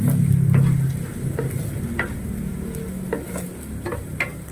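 Sliced ginger, onion and garlic sizzling in oil in a nonstick pan, stirred with a wooden spatula that scrapes and taps the pan several times. The frying is louder for about the first second.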